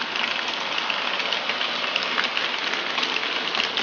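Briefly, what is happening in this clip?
N gauge model trains running on the track: a steady rattling hiss from the small wheels and motors, with many faint clicks.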